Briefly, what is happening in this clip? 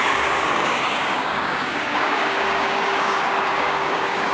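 Road traffic on a wet, slushy street: a steady hiss of car tyres on wet asphalt.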